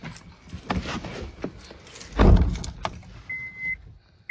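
Handling knocks and rustling inside a car, with a heavy thump about two seconds in. Then the car's warning chime beeps twice, a steady high tone about once a second, with the dashboard warning lights on.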